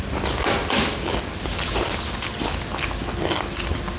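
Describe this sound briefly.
Metal spoons and forks clicking and scraping on plates as two people eat, with irregular clinks.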